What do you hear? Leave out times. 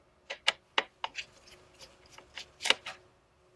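A hand Phillips screwdriver loosening the captive screws of a Dell PowerEdge R330's CPU heatsink gives a string of faint, irregular clicks and ticks.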